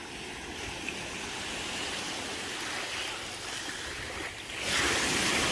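Small Atlantic surf washing along the beach, with wind buffeting the microphone; a louder rush of about a second comes near the end.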